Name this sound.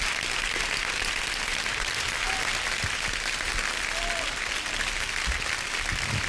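audience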